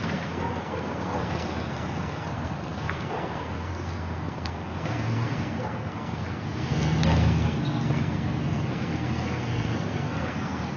Cra., Bogotá, Colombia - Sidewalk path in North Bogota
This place is a sidewalk path in a high-income neighborhood, located in the north of Bogotá. This place has a partially crowded environment where you can hear people walking, birds, a dog, children playing in the distance and a plane.
This plane is noisy, you can also hear in the distance some vehicles passing. The audio was recorded in the afternoon, specifically at 5 pm. The recorder that we used was a Zoom H6 with a stereo microphone and a xy technique.
Región Andina, Colombia, 18 May 2021